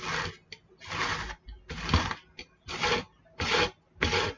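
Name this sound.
herb grinder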